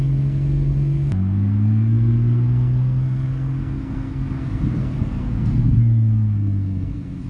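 Car engine and road noise heard from inside the cabin: a steady low drone. Its pitch changes suddenly about a second in and drops near the end.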